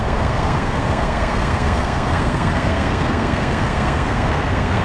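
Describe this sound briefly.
Steady rush of riding wind noise on the microphone of a moving 2024 Yamaha R1, the bike's crossplane inline-four engine faintly underneath.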